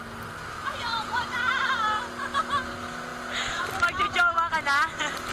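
Outrigger boat's engine running steadily under wind and the splash of a rough sea, with people's voices calling out over it about half a second in and again near the end.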